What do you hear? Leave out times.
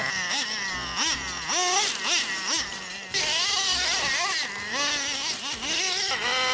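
Traxxas Slayer's TRX 3.3 nitro engine revving up and easing off again and again, its high whine rising and falling as the truck is driven hard.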